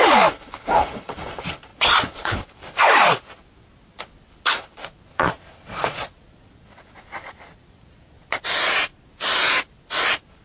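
Blue painter's tape pulled off the roll in long rasping strips and torn, with a few light ticks as it is pressed down. Near the end come three short hisses from an aerosol can of CA-glue accelerator.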